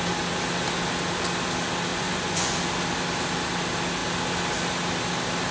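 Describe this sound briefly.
Steady hum of a powered-on Okuma MacTurn 350-W CNC turning-milling center standing at idle, with a low steady tone.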